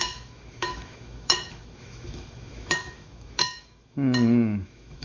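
A spoon knocking against the side of a glass mixing bowl while tossing a corn salad: five sharp clinks, each ringing briefly, with a soft stirring rustle of the kernels between them.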